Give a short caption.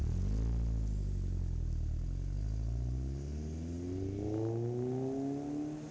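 VW MKIV Jetta GLI's turbocharged 1.8T four-cylinder through a Eurojet 3-inch turbo-back exhaust, accelerating.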